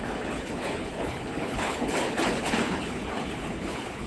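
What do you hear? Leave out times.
An R46 subway train pulling out of an underground station, its wheels clacking over the rail joints in a steady rumble as the last car passes and the train moves off down the tunnel.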